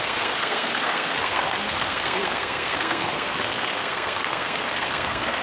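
Fountain jets splashing steadily into the pool: an even hiss of falling water.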